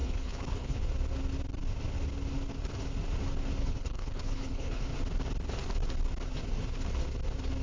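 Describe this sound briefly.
Volvo B10TL double-decker bus with a Volvo D10A 9.6-litre diesel engine running at steady speed, heard from inside on the upper deck: a loud continuous low rumble of engine and road with a steady whining tone over it.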